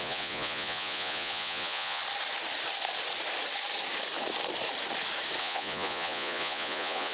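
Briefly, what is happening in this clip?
Steady rushing hiss of a fast slide down a packed-snow slope.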